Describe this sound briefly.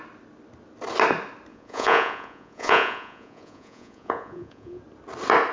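Chef's knife cutting through peeled raw potato and knocking on a wooden cutting board.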